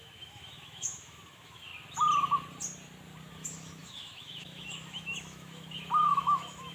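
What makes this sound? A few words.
zebra dove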